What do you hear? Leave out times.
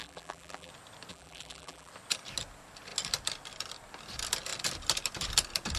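Metal camp gear being handled: a series of clicks, knocks and rattles as a hexagonal cut-out metal plate is fitted onto a pole stand.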